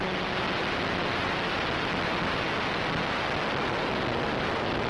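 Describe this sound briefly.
Steady, loud, distorted rush of wind and motor-and-propeller noise from a radio-controlled model plane, heard on board, as it comes in low to land on a grass field.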